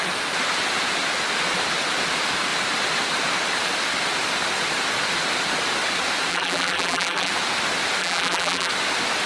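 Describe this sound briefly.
Waterfall: water cascading and splashing over rocks in a steady, unbroken rush.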